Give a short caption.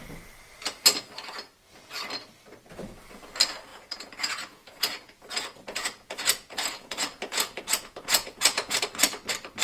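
Small metal parts being handled and turned by hand on top of a Radium fuel cell.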